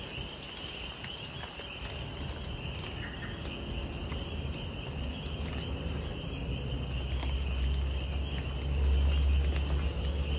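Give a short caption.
Night-time outdoor ambience: a steady high drone of insects.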